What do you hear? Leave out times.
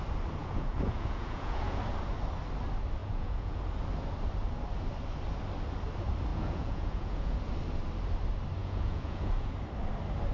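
Steady wind rumble buffeting the microphone over a constant wash of rain and traffic on wet streets.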